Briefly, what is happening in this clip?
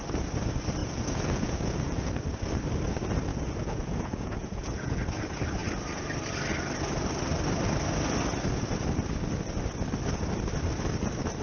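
Go-kart engine running at speed under the driver, with its pitch shifting as the kart works through the corners. Heavy wind rumble on the microphone runs under it.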